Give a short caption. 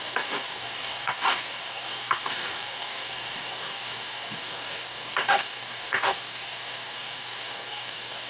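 Chef's knife cutting a block of cheese into chunks on a cutting board.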